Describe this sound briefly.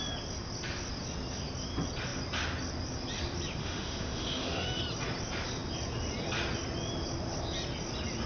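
Steady, pulsing insect chorus with many short bird chirps over it.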